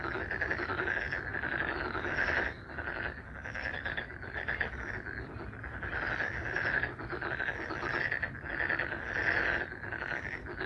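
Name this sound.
frogs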